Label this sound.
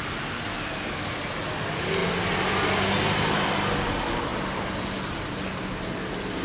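car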